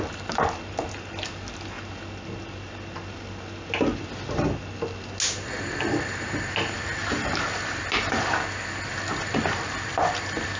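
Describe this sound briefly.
A wooden spatula stirring and scraping in a nonstick saucepan, mixing eggs into a frying radish mixture, with irregular knocks and scrapes over the food sizzling.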